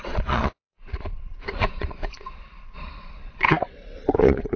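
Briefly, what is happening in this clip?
Water splashing and gurgling around a camera held at and just under the water's surface, in irregular bursts with knocks and scrapes of handling.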